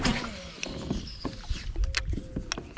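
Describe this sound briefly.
Baitcasting fishing reel being handled and cranked: a few sharp clicks.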